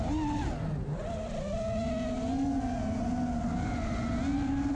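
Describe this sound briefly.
FPV racing quadcopter's motors and propellers whining, the pitch swooping up and down with the throttle throughout the flight, over a low rumble of wind on the onboard microphone.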